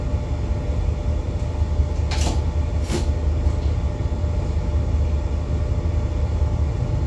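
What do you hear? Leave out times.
Steady low rumble and hum of a superyacht's engines and machinery, heard from the deck during slow manoeuvring.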